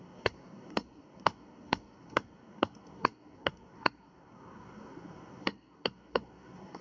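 Knife blade chopping into wood: about ten sharp strikes at a steady two to three a second, each with a faint metallic ring. After a short pause come three more strikes and two light taps.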